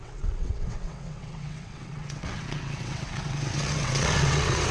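Dirt bike engine idling, joined by a second dirt bike riding up that gets steadily louder from about three and a half seconds in.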